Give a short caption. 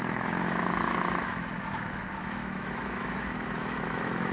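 Coleman minibike engine running hard on a dirt course, its pitch rising and falling as the throttle opens and closes, with other minibike engines close ahead and heavy wind noise.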